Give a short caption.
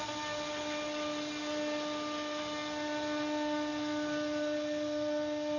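CNC router spindle whining at a steady pitch as its bit carves into a wooden panel, with a rough cutting noise under the tone.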